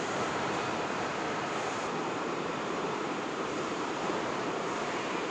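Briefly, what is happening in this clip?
Steady, loud machinery noise of a car-body stamping plant's press and conveyor lines, an even roar with a few faint clicks over it.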